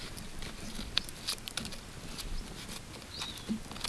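Wood campfire crackling, with sharp, irregular snaps and pops from the burning branches. A brief high chirp sounds about three and a half seconds in.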